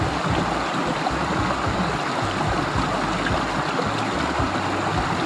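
Small waterfall pouring over a low ledge into a shallow stream pool, a steady rush and splash of water.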